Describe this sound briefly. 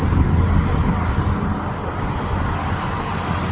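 Heavy earthmoving machinery's diesel engine running steadily.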